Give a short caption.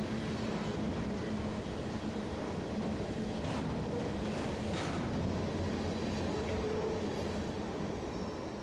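Freight train flatcars loaded with wind turbine tower sections rolling past close by.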